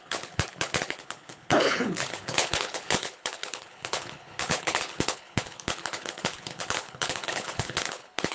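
Fireworks crackling: many quick, irregular pops and cracks, with a short falling tone about two seconds in.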